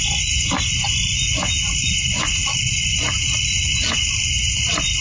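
Steady chorus of crickets and other night insects, with a knife knocking on a chopping board roughly once a second as onions are chopped.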